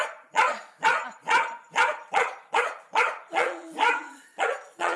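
Dog barking over and over, about two barks a second; in the second half a few barks are drawn out into longer, whining yelps.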